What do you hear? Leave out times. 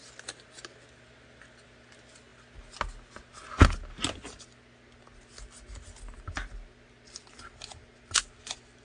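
Blue painter's tape being handled: pulled off the roll, torn, trimmed and pressed down, giving scattered crackles, scratches and small clicks.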